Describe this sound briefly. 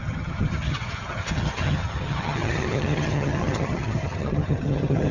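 Mitsubishi Galant Fortis dirt-trial car with a naturally aspirated engine running hard as it slides past on a loose dirt course.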